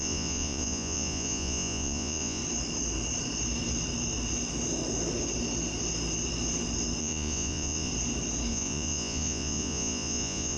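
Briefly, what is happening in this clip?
Night-time crickets chirping in steady, even pulses.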